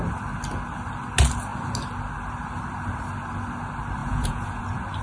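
Craft-knife blade shaving strips off a bar of soap: soft scraping with a few small clicks, and two sharp cracks as pieces snap off, one about one and a half seconds in and one near the end, over a steady low background hum.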